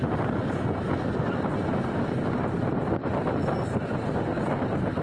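Steady road noise and rushing wind from inside a moving vehicle at highway speed, heard at its side window.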